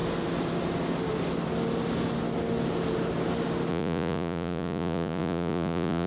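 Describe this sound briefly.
Diesel engine of a self-propelled modular transporter running steadily under load, a constant hum with several steady tones.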